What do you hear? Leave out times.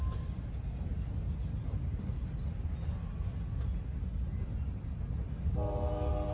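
CSX grain train's covered hopper cars rolling past with a steady low rumble.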